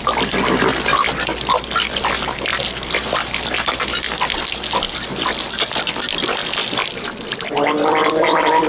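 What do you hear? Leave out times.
Wet gurgling and glugging of water in the mouth and throat from drinking out of a leather canteen and gargling.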